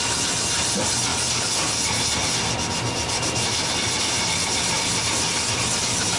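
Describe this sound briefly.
Cloth rag rubbing light rose leather dye into a flame maple strip: steady rubbing of cloth on wood, with a couple of light taps.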